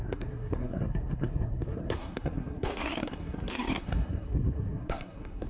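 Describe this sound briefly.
Fireworks and firecrackers going off in a dense, continuous barrage of sharp bangs over a steady low rumble.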